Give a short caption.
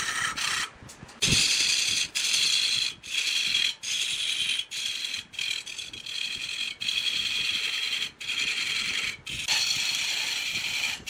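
A turning tool cutting wood on a spinning lathe: a high scraping hiss with whistling tones that slowly fall in pitch.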